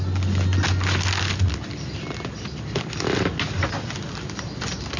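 Paper rustling and crinkling in two short bouts, typical of a page of a picture book being turned.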